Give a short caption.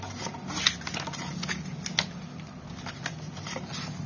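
Pages of a paper instruction booklet being handled and turned.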